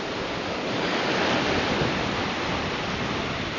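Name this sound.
ocean waves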